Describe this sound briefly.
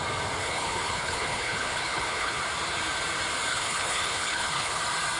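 Steam tank locomotive approaching with its passenger coaches, a steady hiss of steam that grows steadily louder as it draws near.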